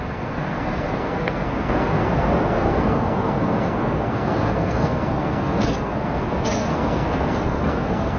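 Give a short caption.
Busy street traffic, with double-decker buses driving past close by.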